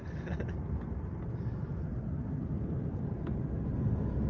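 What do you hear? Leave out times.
Road and engine noise heard inside a moving car's cabin.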